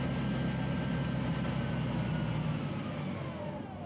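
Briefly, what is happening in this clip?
Running noise inside a MAZ-105 city bus on the move.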